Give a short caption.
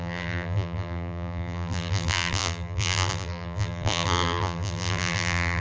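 Plastic shrink wrap on a Blu-ray case being cut open and peeled off: crinkling and rustling with a few sharp snips and clicks.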